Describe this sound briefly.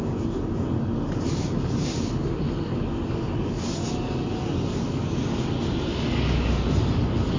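Steady road and engine rumble inside a moving car's cabin, with oncoming vehicles whooshing past now and then.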